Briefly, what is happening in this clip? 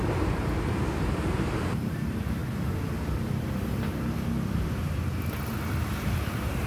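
Outdoor city street ambience.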